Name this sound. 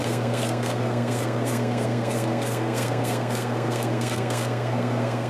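paintbrush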